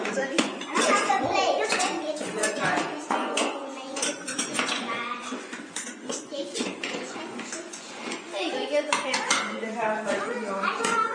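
Clinking and clattering of small bowls, dishes and chopsticks being handled on a table, repeated clicks throughout, with children's voices over it.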